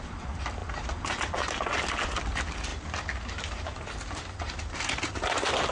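Two dogs play-fighting: paws scrabbling and running on the turf with scuffling bodies. It comes in two bursts, about a second in and a louder one near the end.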